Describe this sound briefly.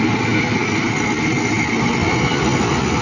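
Case 770 FX backhoe loader's diesel engine running steadily under load as the machine drives with a full front bucket of mud and lifts it, with a faint steady high whine over the engine.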